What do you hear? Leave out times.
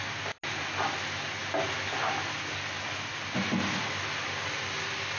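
Macaroni boiling hard in a steel pot of water, a steady bubbling hiss.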